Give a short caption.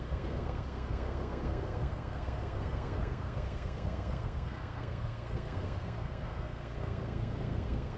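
Motorcycle riding along a rough dirt track: a steady low engine drone with wind buffeting the microphone.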